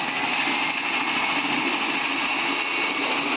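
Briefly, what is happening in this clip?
Corded electric drill with a mixing rod churning render in a plastic bucket.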